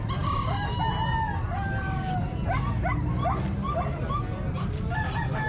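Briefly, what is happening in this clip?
Several roosters crowing and clucking at once, their calls overlapping: short rising and falling calls with a few longer held notes, over a steady low rumble.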